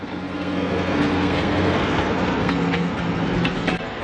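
Wildlife Express Train rolling past on its track: a steady low mechanical drone with light clicking from the wheels and couplings.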